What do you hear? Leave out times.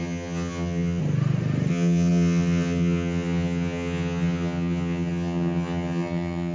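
A motor vehicle's engine passing by.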